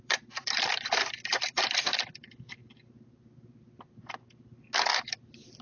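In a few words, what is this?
Lego mechanism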